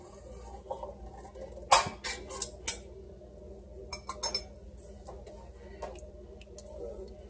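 A few sharp metallic clinks and knocks of cookware and kitchen utensils, the loudest about one and a half seconds in, with fainter ones scattered after it.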